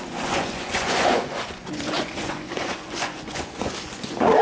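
Rustling and handling of nylon backpacks (X-Pac and Cordura ripstop) as a load of gear pouches is moved from one bag into the other, with a louder rustle near the end.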